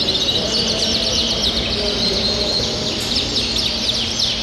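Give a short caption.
Many caged Yorkshire canaries chirping and singing at once, a dense, overlapping chatter of quick, high falling notes.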